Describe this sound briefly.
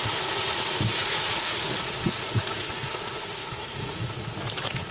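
Vegetables tipped into hot oil in a pan.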